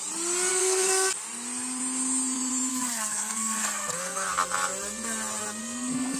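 Handheld rotary tool whining at high speed, its pitch dipping and recovering as it bites into white plastic board, over a steady high grinding hiss. A cutting disc cuts a curve first; partway through, a sanding drum grinds the board's edge. The sound stops suddenly at the end.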